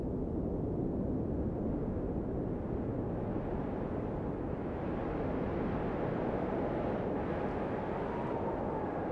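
Wind blowing steadily: a low rushing with a faint whistle that slowly rises and falls in pitch, growing brighter in the middle.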